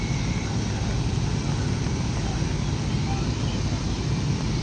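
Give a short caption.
Fire apparatus diesel engines running steadily, a constant low rumble.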